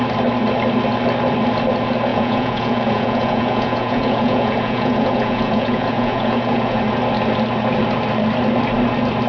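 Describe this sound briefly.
Bathtub tap running, water pouring steadily into a filling bubble bath.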